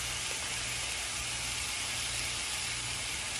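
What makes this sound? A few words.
frying chicken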